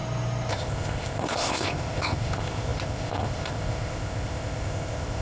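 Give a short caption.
Camera handling noise.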